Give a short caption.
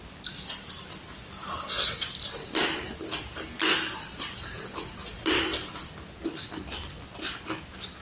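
Close-up chewing of raw leunca (black nightshade) berries and rice.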